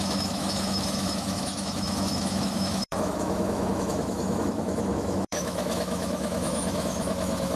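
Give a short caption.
Föckersperger tracked vibratory cable plow running under load, its engine and vibrating plow blade making a steady, fast rattle as it plows duct into the ground.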